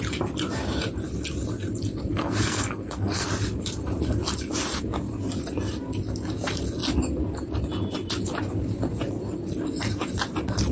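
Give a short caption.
Close-miked chewing and mouth sounds of a person eating rice and curry by hand, a steady run of small clicks and smacks.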